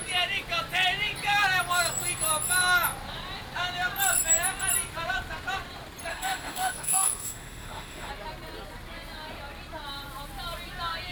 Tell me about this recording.
walking in the Traditional Markets, traffic sound, vendors peddling, Binaural recordings, Sony PCM D100+ Soundman OKM II